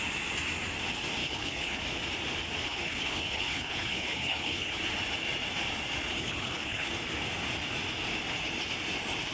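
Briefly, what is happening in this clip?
A KTM Class 25 diesel locomotive approaches with its engine drone growing louder.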